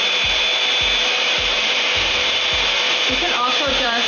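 Revlon One Step Blowout Curls hot-air styling wand running, a steady blowing rush with a constant high whine from its motor.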